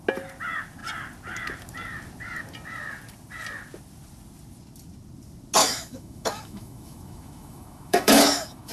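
A crow cawing about eight times in quick succession. Later come two sharp knocks and then a loud metal clatter as an aluminium lid is set on a cooking pot.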